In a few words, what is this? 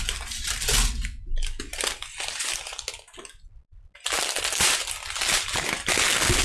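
plastic bag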